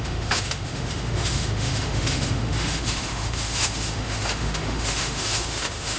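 Thin plastic bags crinkling and rustling as they are handled, in irregular crackles over a steady low rumble.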